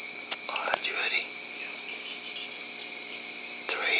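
Insects trilling steadily in the night, a constant high-pitched drone, with a short soft wavering call or whisper about a second in and another at the very end.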